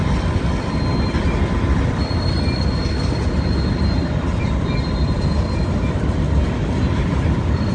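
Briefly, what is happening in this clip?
Coal hopper wagons of a long freight train rolling past on steel rails: a steady low rumble of wheels, with high wheel squeal coming and going.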